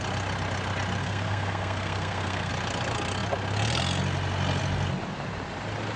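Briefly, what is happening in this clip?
A 2007 Kubota M7040 tractor's four-cylinder Kubota diesel engine running as the tractor drives and works its front loader. The engine note shifts up and down in pitch several times.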